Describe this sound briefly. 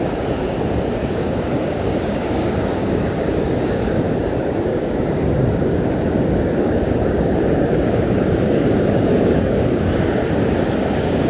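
Steady wind noise on the microphone over the wash of surf on a sand beach.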